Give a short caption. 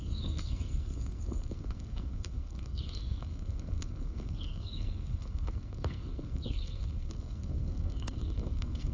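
Soft crackling fire: scattered sharp pops and snaps over a low steady rumble.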